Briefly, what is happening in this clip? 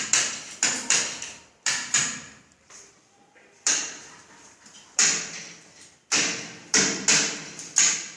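Hammer blows on a metal chisel, chipping at the rough concrete edge of a wall opening.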